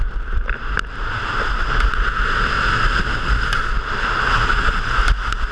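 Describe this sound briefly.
Wind rushing over the camera microphone and skis carving and scraping on packed snow during a fast giant slalom run. It starts quieter with a few clicks.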